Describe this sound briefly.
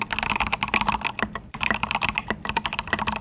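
Fast, continuous touch-typing on a custom PLA75 mechanical keyboard: lubed Tealio linear switches on a gasket-mounted FR4 plate in a PLA case, under SA-profile keycaps. It makes a dense stream of thonky and subdued keystrokes with spacebar presses mixed in and a few very short pauses.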